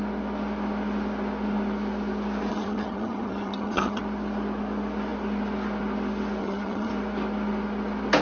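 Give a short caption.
Arc welding.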